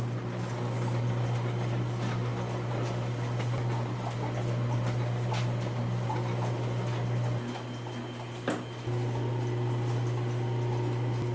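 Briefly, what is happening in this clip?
Steady hum of a running electric motor, with a few clicks.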